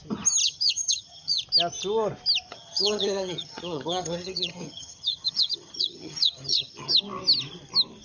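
Chickens calling: short high peeps that fall in pitch, several a second, with lower clucking calls from about two to four and a half seconds in.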